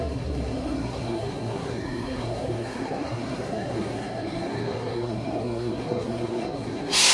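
Running sound of a 2000 series train: a steady rumble of wheels on rail with a few faint steady tones over it. Near the end comes a sudden loud hiss that fades slowly.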